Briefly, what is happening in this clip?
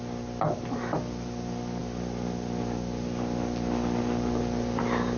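A steady low hum that slowly grows louder.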